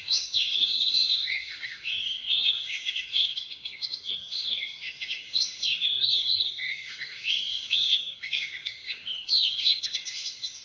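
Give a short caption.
Oriental magpie-robin (kacer) singing a long, rich run of quick, varied whistled phrases that slide up and down in pitch.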